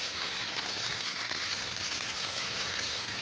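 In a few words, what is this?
rain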